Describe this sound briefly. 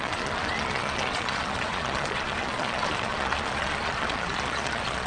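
Well water running steadily down a shallow, rocky creek bed over submerged plants.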